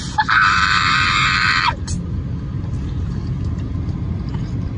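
A car horn sounds once, held at a steady pitch for about a second and a half, over the low steady rumble of a car.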